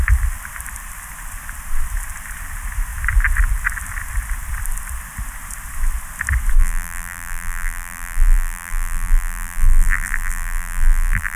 river Sventoji, Lithuania, underwater and atmospheric VLF
hidden sounds at/in river Sventoji. underwater captured with hydrophone and atmospheric electricity captured with VLF receiver